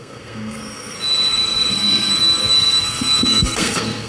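Stationary breathalyser kiosk sounding a steady high-pitched tone for about three seconds while a person blows into its mouthpiece through a straw. The tone means 'keep blowing', and it stops once enough breath has been sampled. A few dull knocks and a click come near the end.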